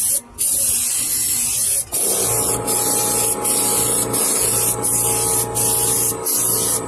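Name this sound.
spray gun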